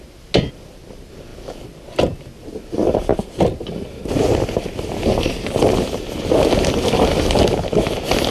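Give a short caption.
Irregular knocks, clunks and rustling as ice-fishing gear is handled on a snowmobile's rear rack and in a fabric gear bag.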